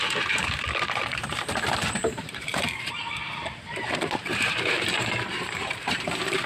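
Dry grain chicken feed rattling and scraping as it is scooped by hand from a plastic basin and poured into a clay feeding bowl, with several sharp clicks.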